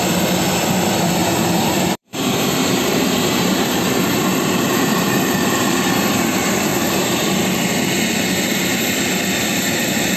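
Steady jet aircraft engine noise, loud and even with a low hum under it. It cuts out for a moment about one and a half seconds in.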